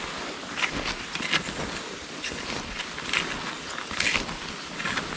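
Skis swishing and crunching through snow in a steady stride rhythm, about one stride a second.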